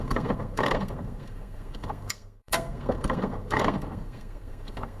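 Clicking and rattling of a ring light and its tripod stand being handled and fitted together, over a low hum. The same three-second stretch of sound repeats twice, cut off sharply each time.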